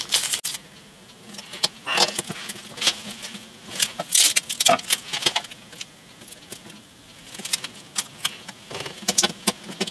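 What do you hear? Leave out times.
Masking tape being pulled off the roll, torn and pressed around a glued headstock joint: short spells of crackly tearing and small handling clicks, with quiet gaps between.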